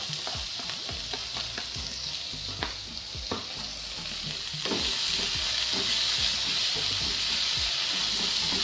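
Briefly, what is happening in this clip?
Chopped spring onion frying in hot oil in a wok: a steady sizzle, with a spatula scraping and knocking against the pan as it is stirred.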